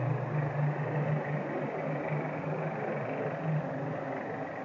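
Passenger coaches of an SS8-hauled train rolling into a station: a steady low rumble of wheels on the rails.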